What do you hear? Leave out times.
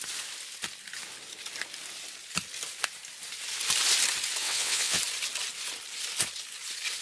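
A metal-bladed digging tool scraping and chopping into soil, roots and dry leaf litter to dig out a bamboo shoot: many sharp ticks and crunches.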